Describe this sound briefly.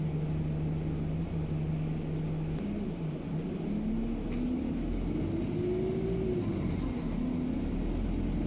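Alexander Dennis Enviro 200 MMC single-deck bus heard from inside the saloon.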